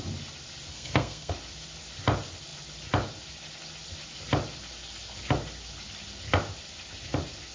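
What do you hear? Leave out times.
Large kitchen knife chopping bitter gourd on a wooden cutting board.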